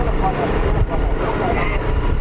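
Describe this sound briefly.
Motor-vehicle engines running steadily, with a thin steady whine above the rumble, and voices shouting and calling over them throughout.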